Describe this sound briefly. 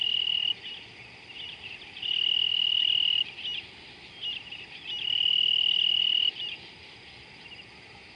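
Insect trilling close by.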